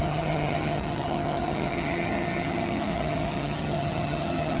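Meitetsu 5000 series electric train running, heard from inside the passenger car: a steady rumble with faint motor tones that shift slightly in pitch.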